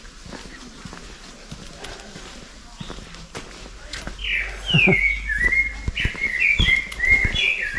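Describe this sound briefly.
Footsteps walking steadily on paving stones, with a songbird singing three short warbling phrases.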